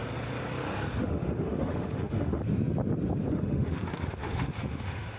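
Wind buffeting the camera microphone: a rough low rumble that swells for a couple of seconds a little after the start.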